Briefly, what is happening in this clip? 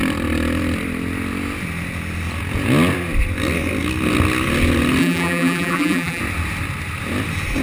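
Motocross bike engine revving up and dropping back again and again as the rider accelerates and shifts along the dirt track, heard from the rider's helmet.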